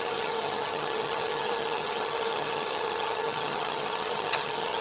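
12-volt electric cooling fan for a transmission cooler running steadily, a constant whirring rush with a steady hum tone, switched on by its temperature-controlled relay and blowing to cool the sensor back down. A faint click about four and a half seconds in.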